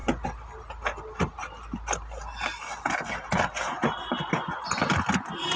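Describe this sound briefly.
Irregular clicks, knocks and scrapes of hands working on plastic trim and a stiff clear plastic sheet under a car's dashboard.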